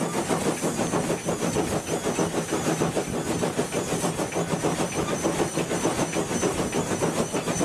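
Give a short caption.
Heritage-railway locomotive under way, heard from its cab: a steady running noise with a hiss.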